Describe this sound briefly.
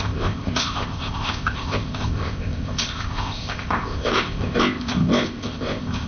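Close-up chewing of soft, powdery shaved ice, with many crisp crunches.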